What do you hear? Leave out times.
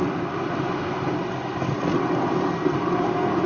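Car cabin noise while driving.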